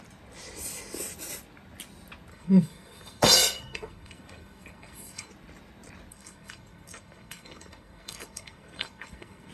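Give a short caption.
Two people chewing and biting into food with small wet mouth clicks and smacks.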